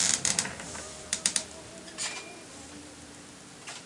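An electric guitar being handled and set down in a guitar stand: a cluster of knocks and rattles at the start, then a few sharp clicks about one and a half seconds in and one more a little later.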